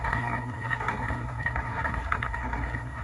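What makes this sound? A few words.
turntable motor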